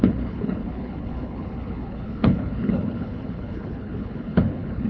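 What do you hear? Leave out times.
A fireworks display: an uneven string of sharp bangs from shells bursting, over a steady low rumble.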